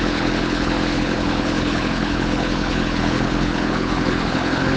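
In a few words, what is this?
motorcycle engine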